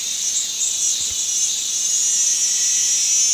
forest border sound in last days of summer season São Sebastião da Grama - SP, Brasil - forest border sound in last days of summer season
You listened insects doing noisy in a sunny day in the final of summer season near a high altitude forest in southeast of Brazil.
Região Sudeste, Brasil, 12 March, 11:54